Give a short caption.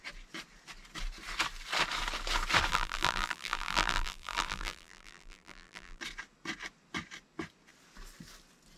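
Jute-fibre caulking being torn from a roll and stuffed into the gaps of a log wall: fibrous rustling and scraping, with many short taps and clicks as a knife blade presses the fibre into the seams.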